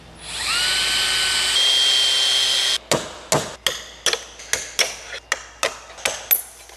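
A power drill spins up with a rising whine and runs steadily for about two seconds. Then a hammer strikes a punch held against a metal aircraft bracket, a dozen or so sharp, evenly paced blows, about two to three a second.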